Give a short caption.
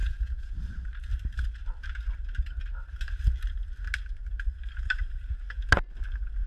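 Rumbling handling noise and rustling as the camera is pushed low through dense bamboo, stalks scraping past it, with a few sharp knocks where stalks strike it.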